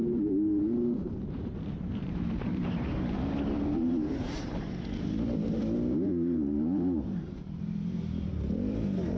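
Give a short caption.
Motorcycle engine, its pitch rising and falling again and again as it accelerates and eases off, over a steady rush of noise.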